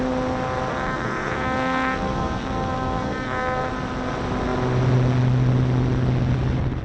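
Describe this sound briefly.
Electric motor and propeller of a ParkZone Stinson Reliant RC plane running steadily in flight, heard through an onboard camera, with wind rushing over the airframe.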